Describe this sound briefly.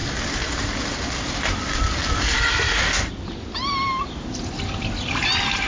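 A cat meowing.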